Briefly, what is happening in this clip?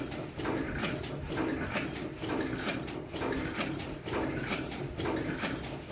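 Bolt former cold-forging machine running, its strokes coming in a steady, rapid rhythm.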